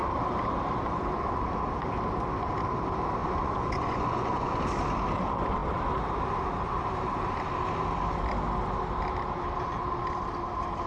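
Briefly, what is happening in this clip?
Riding noise from a camera mounted on a moving bicycle: a steady rush of wind and tyre-on-road noise with low rumble and a constant hum, broken by a few light clicks and rattles.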